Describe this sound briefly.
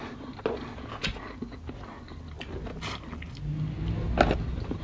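A person chewing mouthfuls of instant noodles close to the microphone. Irregular small mouth smacks and clicks come through, with chopsticks working in the plastic tub.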